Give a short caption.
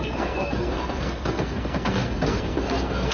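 Passenger coaches of a Strasburg Rail Road steam train rolling past at low speed, their wheels clacking and knocking irregularly over the rail joints above a steady low rumble.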